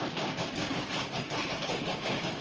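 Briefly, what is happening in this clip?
Steam train running along, heard from a carriage doorway.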